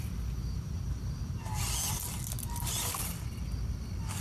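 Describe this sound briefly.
WPL C24 RC crawler truck's small electric motor and gearbox whirring in three short bursts as the throttle is blipped, the truck inching over gravel.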